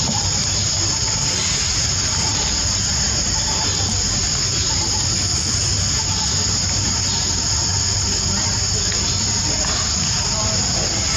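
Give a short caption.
A steady, high-pitched chorus of forest insects, crickets or cicadas.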